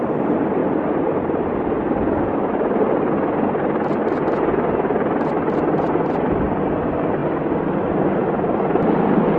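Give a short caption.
AH-64 Apache attack helicopter hovering low: the steady noise of its main rotor and twin turboshaft engines.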